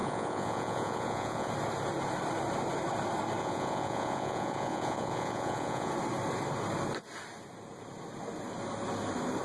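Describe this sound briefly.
Steady rushing noise of corn pouring out of a hopper grain trailer into an elevator pit, with a truck's diesel engine idling underneath.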